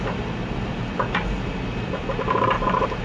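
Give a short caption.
A few faint clicks and taps of small airsoft parts, a brass inner barrel and a plastic hop-up chamber unit, being handled on a tabletop.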